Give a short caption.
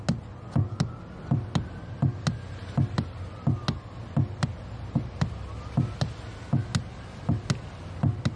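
Car engine running.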